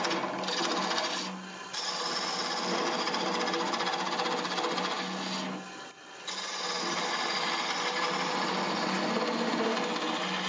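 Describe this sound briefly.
Turning gouge cutting into a spinning block of wood on a wood lathe, roughing it to shape: a continuous scraping hiss in long passes, broken by short pauses when the tool comes off the wood, over a low steady hum.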